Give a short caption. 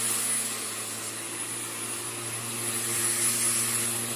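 Corded electric lawn mower running with a steady hum and a high whine.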